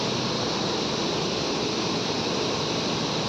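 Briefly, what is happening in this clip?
Steady, loud rushing hiss of water spraying under pressure from a loosened pipe fitting.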